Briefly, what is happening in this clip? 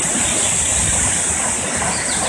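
Outdoor ambience under an approaching thunderstorm: a steady high insect drone with scattered short chirps, over an uneven low rumble.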